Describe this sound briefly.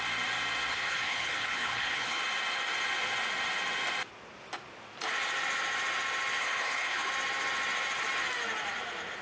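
KBC RD-75 radial drill press running: its 2 hp motor and geared head give a steady whine of several tones.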